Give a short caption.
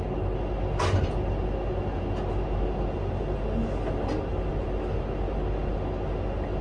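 Clicks and knocks of a gas chromatograph's autosampler injector tower being handled and opened.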